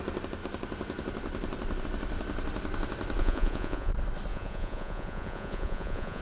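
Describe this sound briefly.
Motor vehicle noise.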